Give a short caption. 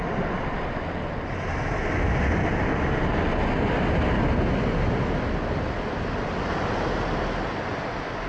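Small waves breaking on a sandy beach and washing up the sand.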